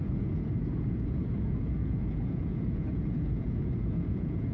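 Steady cabin noise heard inside a jet airliner in flight: a low, even rumble of the engines and rushing air, with a faint high tone running through it.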